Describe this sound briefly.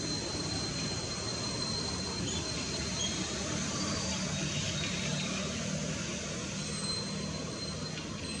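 Steady rushing outdoor background noise.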